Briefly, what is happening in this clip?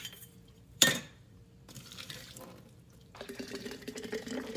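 Hot water poured from a kettle into a glass mason jar to sterilize it, the pouring note rising as the jar fills.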